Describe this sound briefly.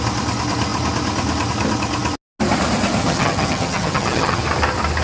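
Concrete mixer's engine running steadily with a chugging, knocking note as the drum turns.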